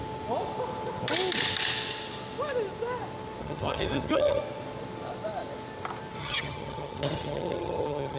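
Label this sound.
hockey stick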